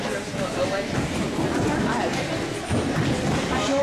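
Wrestling-room din in a large hall: indistinct overlapping voices with scuffs and a few thuds of bodies on the mats.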